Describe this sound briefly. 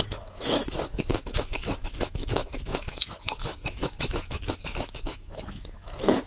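Close-up eating sounds of spicy hot pot: chewing and crunching of firm slices such as lotus root and potato, with bites and wet mouth clicks, broken by a few louder bursts of mouth noise.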